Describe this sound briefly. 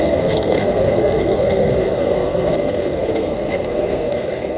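Loud wind rush on the camera microphone and tyre noise from an electric bicycle riding along a paved street.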